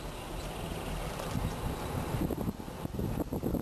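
Wind buffeting the microphone: a steady rush at first, then irregular low gusts from about one and a half seconds in.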